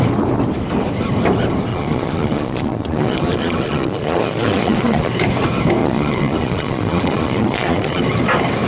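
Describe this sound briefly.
Open-deck boat noise: wind on the microphone over a steady low engine hum, with indistinct voices of people nearby.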